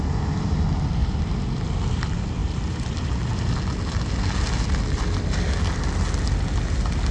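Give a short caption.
2006 Chrysler 300C driving slowly across an asphalt lot.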